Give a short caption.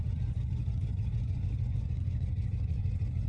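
An engine running at a steady idle.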